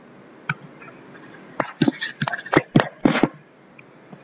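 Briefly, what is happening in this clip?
Irregular light clicks and taps with faint scratching: a stylus drawing on a tablet screen.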